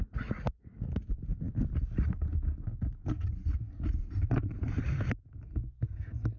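Wind rumbling on a handheld camera's microphone, with irregular knocks and rustles from the camera being handled.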